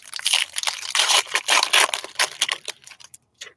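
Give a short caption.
A few light taps of cards being handled.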